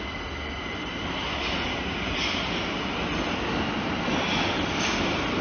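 Tokyo Metro Ginza Line train pulling out of an underground station and gathering speed, its rumble building steadily. From about one and a half seconds in come pairs of wheel clacks over the rail joints.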